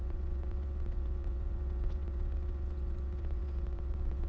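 Steady electrical mains hum with a low buzz and a background hiss, with a few faint clicks.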